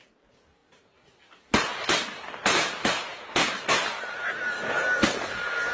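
A rapid volley of about seven gunshots, starting about one and a half seconds in, fired by hunters at wild boars.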